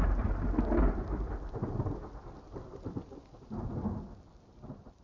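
A deep rumble with a crackling, rain-like patter, fading away over about five seconds with a couple of small swells on the way down.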